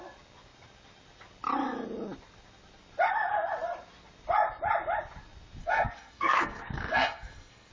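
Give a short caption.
Small Pomapoo dog barking at a praying mantis in short, high yaps, often two or three in quick succession with pauses between.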